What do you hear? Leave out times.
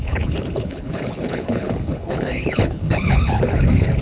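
Water lapping and sloshing against a drift boat's hull, with occasional short knocks and splashes.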